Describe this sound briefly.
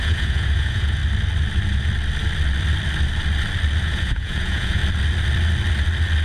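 Stock 2003 Mazda Miata's 1.8-litre four-cylinder engine pulling away and climbing in pitch several times as it runs up through the gears.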